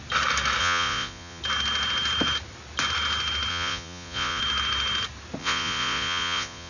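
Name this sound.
piezo buzzer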